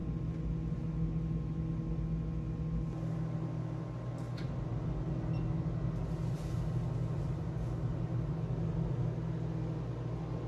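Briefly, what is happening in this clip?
Conveyor pizza oven running with a steady mechanical hum, its blower and belt drive holding one even tone throughout, with a few faint clicks here and there.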